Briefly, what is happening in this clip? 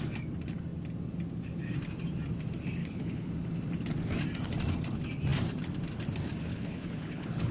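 Truck engine running steadily at cruising speed, heard from inside the cab, with a constant low drone, road noise and a few short knocks and rattles.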